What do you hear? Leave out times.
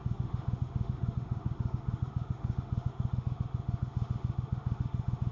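Mudbuddy Sport V 44 hp mud motor running steadily under way, driving a boat through a shallow, weedy marsh channel, with a rapid, even beat from the engine.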